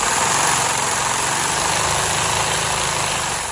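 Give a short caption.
A four-cylinder Lego vacuum engine in a VR layout, running on suction with a continuous mechanical clatter over the rush of drawn air.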